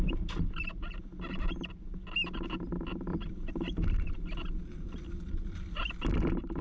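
Briggs & Stratton LO206 single-cylinder four-stroke kart engine idling with a steady low note as the kart rolls slowly over pavement, with the chassis clattering and knocking and a heavier thump near the end.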